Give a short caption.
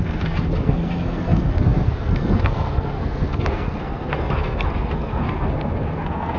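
Wind buffeting the microphone while riding an electric kick scooter, with a low steady hum and scattered small knocks and rattles.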